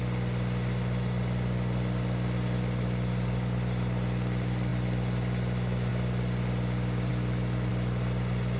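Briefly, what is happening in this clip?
Baumalight TRL620D mini skid steer's engine running steadily while its loader raises a full IBC tote of firewood on pallet forks.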